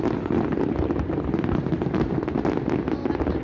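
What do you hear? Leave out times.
Aerial fireworks display: a dense, continuous run of bangs and crackles overlapping one another, with no pause.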